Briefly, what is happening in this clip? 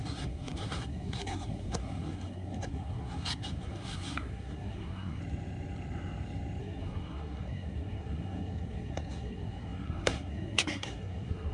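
Steady low outdoor rumble with scattered faint clicks and rubbing from a phone being handled.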